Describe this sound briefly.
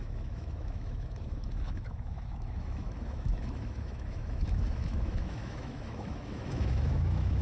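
Water rushing along the hull of a small motorboat under way, with wind.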